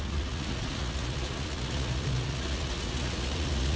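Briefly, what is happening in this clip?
Car driving in the rain: a steady low rumble of the car with a hiss of rain and wet road.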